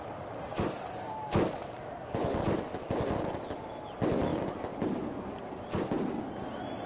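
Fireworks going off: a string of about ten sharp bangs at irregular gaps of roughly a second, over crowd voices.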